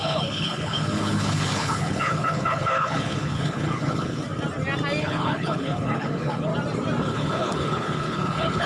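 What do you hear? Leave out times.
Busy street traffic: motorcycle and car engines running close by, with a vehicle horn sounding and people talking in the crowd.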